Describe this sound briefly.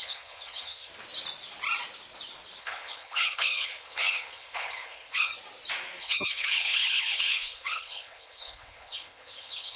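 Two caged conures, a golden conure and a blue-crowned conure, calling to each other with a run of short, high-pitched squawks and chirps that slide up and down in pitch.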